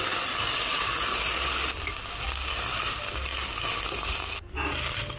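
Chopped onions, celery and carrots sizzling in an enamelled cast-iron pot while a metal spoon stirs and scrapes through them. The sizzle drops out briefly about four and a half seconds in.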